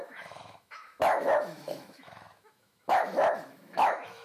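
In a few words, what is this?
dog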